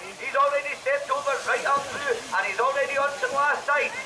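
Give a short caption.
Speech only: a commentator talking fast and without a break.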